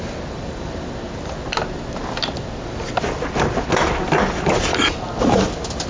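Light handling knocks and clicks from the BMW E46 M3's stock exhaust being pushed and wiggled by hand on a partly lowered floor jack. A few scattered taps come first, then a quicker cluster of them in the second half.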